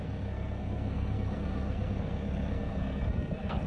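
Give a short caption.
JCB 2CX backhoe loader's diesel engine running while the loader arm is raised and the side-tipping bucket is worked hydraulically.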